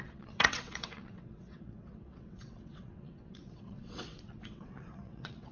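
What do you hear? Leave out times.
Boiled seafood shells being cracked and pulled apart by gloved hands.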